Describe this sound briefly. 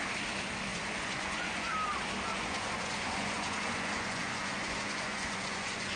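Kärcher roll-over gantry car wash running, with a steady machine hum.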